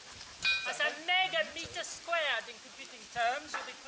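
A few short, high-pitched vocal calls with no clear words, rising and falling in pitch, over faint background murmur.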